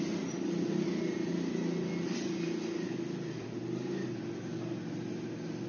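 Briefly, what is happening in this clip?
Steady low rumble with a faint hiss above it, slowly growing fainter.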